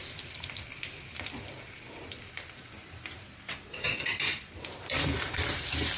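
Urad dal, dried red chillies and tamarind frying in oil in a clay pot: faint scattered crackling at first, then a louder sizzle in the last two seconds as a wooden spatula stirs and scrapes through them.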